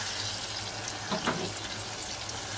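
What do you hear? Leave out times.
Shrimp and onions frying in a pot, a continuous crackling sizzle, with a silicone spatula stirring and scraping through them.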